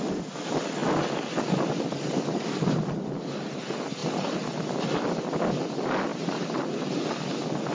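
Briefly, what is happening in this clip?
Wind buffeting an action camera's microphone during a fast slide down a groomed snow slope, a steady loud rush with irregular swells, over the scrape of sliding on hard-packed snow.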